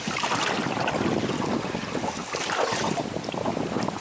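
Wind buffeting the microphone, with choppy sea water lapping and slapping against a small boat.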